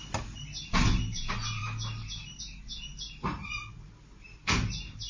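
A small bird chirping rapidly, about three short chirps a second, over a few sharp knocks of the blender jug and metal pudding tin, the loudest about a second in.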